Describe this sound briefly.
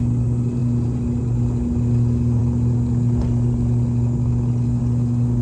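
Inside the passenger cabin of an ATR 42-600 during takeoff.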